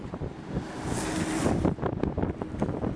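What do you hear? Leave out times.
Longboard wheels rumbling and clattering over rough asphalt at speed, with wind noise on the microphone.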